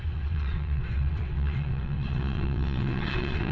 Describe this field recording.
contact microphones on metallic fence in a forest